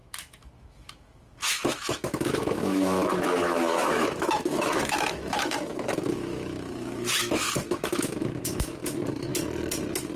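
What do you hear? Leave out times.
Two Beyblade Burst tops launched into a plastic stadium.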